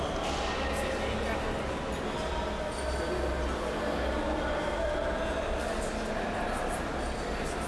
Praha, hlavní nádraží, old station hall - ambience at old station hall
cafe, entrance area of historic station, ambience